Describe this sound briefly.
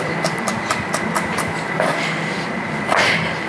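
Chef's knife chopping fennel on a white plastic cutting board: a run of light, irregular taps of the blade on the board, with a few louder knocks.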